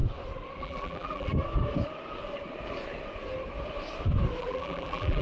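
A flying insect whining close to the microphone: one steady, slightly wavering high hum with overtones, broken by a few low thumps.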